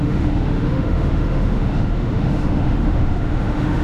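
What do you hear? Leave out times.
Dump truck's diesel engine and road noise while cruising at a steady speed, a low rumble with an even engine drone that holds one pitch.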